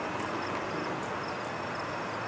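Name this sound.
ambience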